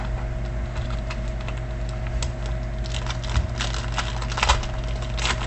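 Scattered light clicks and taps, a few at a time with short gaps, over a steady electrical hum.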